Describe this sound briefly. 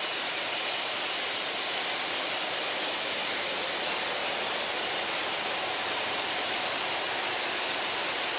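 Ship's Wärtsilä main diesel engine running under way, a loud, steady engine-room din with no change in pace.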